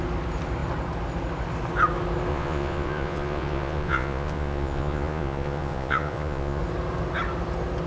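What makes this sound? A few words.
bird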